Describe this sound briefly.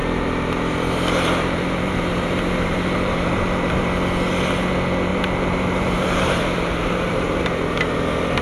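Bajaj Pulsar NS200 single-cylinder engine pulling away hard through the gears.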